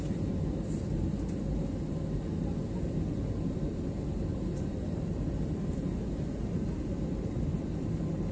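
Steady low rumble of a jet airliner's engines and airframe, heard from inside the passenger cabin while the aircraft taxis.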